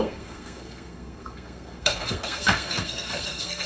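A wire whisk beating a liquid mix of egg yolks, milk and vanilla in a mixing bowl. It starts about halfway in, with quick, uneven strokes against the bowl.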